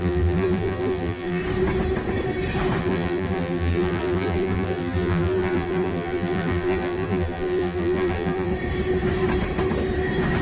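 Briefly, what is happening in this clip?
Freight train cars rolling steadily past at track side, a continuous rumble with light clicking from the wheels and a steady ringing tone held throughout.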